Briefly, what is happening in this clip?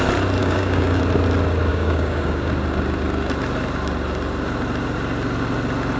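Motorcycle engine running at road speed, its pitch rising and falling as the rider speeds up and eases off through the bends, with wind rushing over the microphone.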